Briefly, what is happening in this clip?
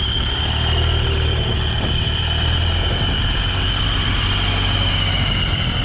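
Powertrac 434 DS tractor's diesel engine working steadily under load while dragging an earth leveler through wet soil.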